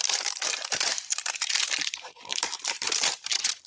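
Plastic wrap crinkling and tearing as a cardboard hanger box of trading cards is unwrapped and opened, a dense run of quick crackles and rustles.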